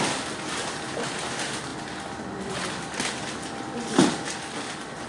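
Plastic packaging and tubing of a hemodialysis bloodline set rustling and crinkling as they are handled, in uneven bursts, with one louder sharp sound about three and a half seconds in.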